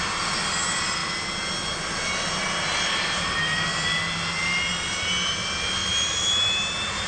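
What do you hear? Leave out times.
Pilatus PC-24 business jet's turbofan engines starting up.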